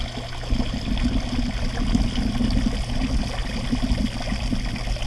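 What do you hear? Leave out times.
Water falling as a curtain of drops from the overhead beam of a cedar water wall and splashing into its basin, a steady trickling patter, with a steady low hum beneath.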